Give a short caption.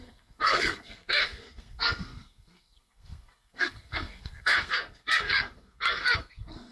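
Bernese mountain dog puppy barking in a play-fight with its mother, short sharp barks in quick volleys.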